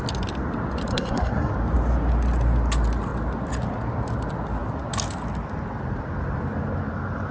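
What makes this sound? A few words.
ambient noise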